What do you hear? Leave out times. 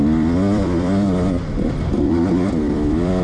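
Enduro motorcycle engine heard from on board while being ridden, its pitch rising and falling as the throttle is opened and closed.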